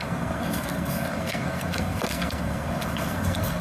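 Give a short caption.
Light handling of a thin card insert that holds a spare Apple Pencil tip: a few faint taps and rustles.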